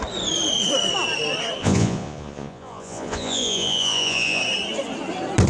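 Aerial fireworks: two high whistles, each falling slowly in pitch for about a second and a half, each followed by a sharp bang as a shell bursts. The bangs are the loudest sounds, one about two seconds in and one near the end.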